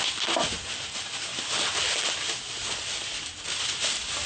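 Clear plastic packaging crinkling and rustling as it is handled, in several short spells, the loudest about half a second in.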